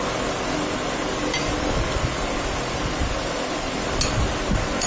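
A few light clinks of a metal spoon against a ceramic plate while cheese is spooned onto toast: one about one and a half seconds in, another about four seconds in, and a quick double clink near the end, over a steady background hiss.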